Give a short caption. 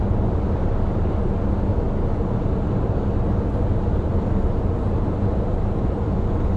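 Mitsubishi Fuso heavy truck driving at a steady speed: a steady low engine drone under an even hiss of tyre and road noise on a wet road.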